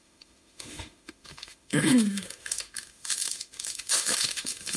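Foil wrapper of a Bowman baseball card pack being crinkled and torn open. It starts with a few light rustles, then turns to dense, loud crackling from about three seconds in.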